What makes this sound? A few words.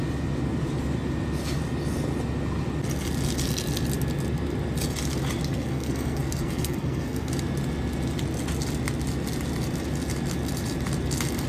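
machine hum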